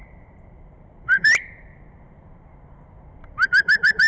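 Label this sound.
whistle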